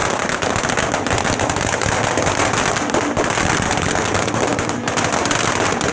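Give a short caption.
Strings of firecrackers going off in a dense, continuous rattle of rapid bangs.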